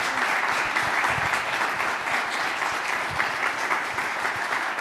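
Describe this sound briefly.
Audience applauding, many hands clapping at once, slowly tapering off.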